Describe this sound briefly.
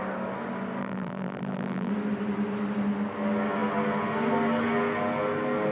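Small go-kart engines running on the track out of view, more than one at a time, their pitch rising and falling as they accelerate and lift.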